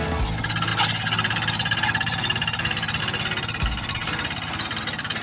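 Single-cylinder diesel engine of a two-wheel hand tractor running steadily with a fast, even chugging as it works the flooded paddy mud.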